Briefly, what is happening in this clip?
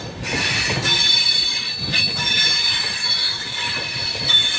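Passenger train coaches running over the rails with a low rumble.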